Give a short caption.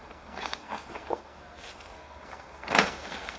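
Clear plastic sheeting rustling and crinkling in irregular bursts as it is spread and pulled over a roof frame of wooden poles.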